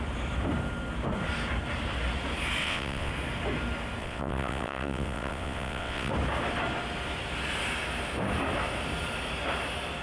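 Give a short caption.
Steam-hauled train on the move.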